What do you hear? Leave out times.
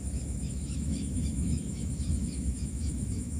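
Wind rumbling on the microphone.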